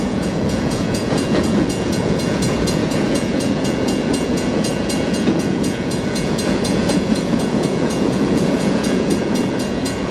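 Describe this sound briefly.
A train of centerbeam freight cars rolling past, its wheels making a steady rumble on the rails.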